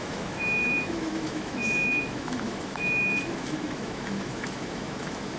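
A vehicle's reversing alarm beeping: single high-pitched beeps about a second apart, three of them, stopping after the third, about three seconds in. Under it there is a low, steady background rumble.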